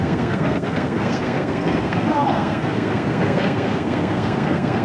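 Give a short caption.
Steady rushing of wind on a camcorder microphone over outdoor city background noise, with a few brief shouts from people around and several short knocks.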